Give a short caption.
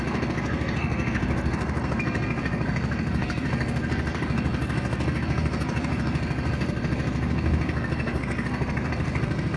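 The engine of a wooden fishing boat running steadily as the boat motors along.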